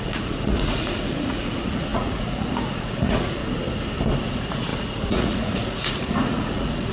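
Several short, sharp clicks and taps at irregular spacing over faint room noise, from the small metal part of a scuba regulator first stage being handled as rubber O-rings are fitted onto it by hand.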